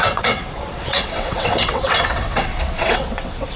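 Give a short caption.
Bench vise being worked shut on a wooden template, brass sheet and rubber pad, pressing the thin brass into an oval spoon shape.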